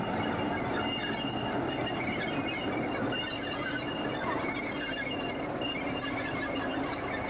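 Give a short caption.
British Rail Class 47 diesel-electric locomotive with its Sulzer twelve-cylinder engine running as it hauls a passenger train round a tight curve, with rail noise from the wheels.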